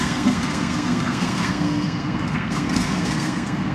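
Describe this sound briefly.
Takeuchi TB2150R compact excavator working: its diesel engine and hydraulics run with a steady drone, with several rough crunching and scraping bursts as the attachment works broken concrete.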